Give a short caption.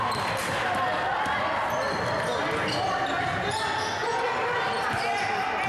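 Indoor basketball game: a ball bouncing on the hardwood court and a few short high squeaks typical of sneakers on a gym floor, under a steady hubbub of voices from players and spectators, echoing in the large hall.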